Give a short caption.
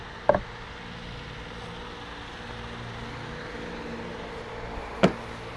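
A wooden block knocking against the edge of a spray-painted board.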